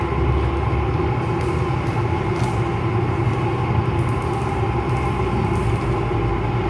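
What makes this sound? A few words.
adhesive tape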